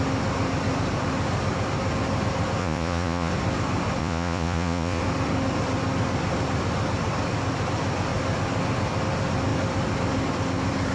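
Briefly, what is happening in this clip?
Amtrak passenger train standing at the platform, running with a steady mechanical hum and a held low tone.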